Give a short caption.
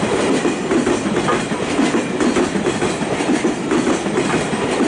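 Container wagons of a long freight train rolling past close by, their wheels clattering steadily over the rail joints in an unbroken run of clickety-clack.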